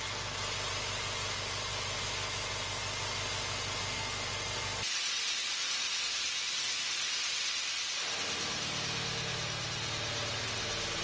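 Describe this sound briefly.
Hwacheon VESTA-1300B vertical machining center milling a metal block at full spindle load. A 160 mm face mill at 367 rpm cuts with a steady, rapid rhythmic chatter of its inserts.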